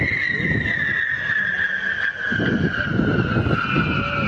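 Firework whistle: a long, shrill whistle sliding slowly down in pitch over the busy low rumble of the display, with a second whistle starting near the end.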